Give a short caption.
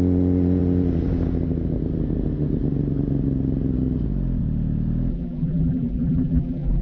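Suzuki GSX-R sport bike engine ridden at low speed, its revs climbing and dropping several times with throttle and gear changes.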